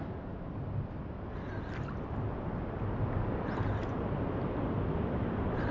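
Wind rumbling on the microphone and water sloshing against a fishing kayak's hull, with three brief knocks about two seconds apart.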